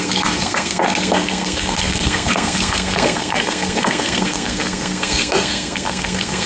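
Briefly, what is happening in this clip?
Coconut-milk curry with sliced bamboo shoots simmering in a wok: irregular bubbling pops over a steady low hum.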